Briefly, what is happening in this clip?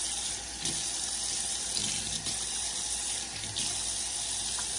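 Kitchen faucet running a steady stream of water into a stainless steel sink.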